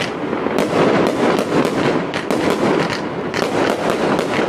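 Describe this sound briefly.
A firework barrage firing shot after shot without a break.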